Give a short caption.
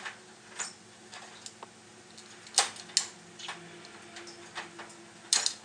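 Irregular small metal clicks and clinks from a screwdriver and fingers working push-on wire connectors off the terminals of a portable heater's switches on a sheet-metal switch strip.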